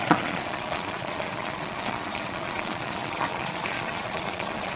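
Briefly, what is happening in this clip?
Braised turtle and bones simmering in a large wok, the thick sauce bubbling and sizzling steadily as it reduces. A few sharp clicks of metal tongs against the pan and bones.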